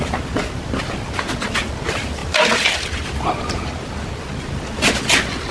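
Hand trowel and hands working wet cement in a metal tin mould: one sharp metallic knock about two seconds in, a few small clicks after it, and two lighter knocks near the end.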